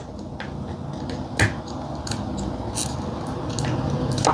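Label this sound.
tweezers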